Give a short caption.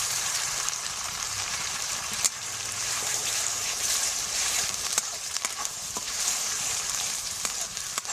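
Masala paste sizzling in hot oil in a metal kadai while a flat metal spatula stirs and scrapes it round the pan, with scattered sharp clicks of the spatula against the metal.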